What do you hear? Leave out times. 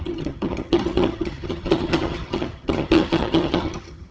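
Cloth rag scrubbing a gauge cluster's circuit board in rapid back-and-forth strokes, wiping it clean before its cracked solder joints are reheated.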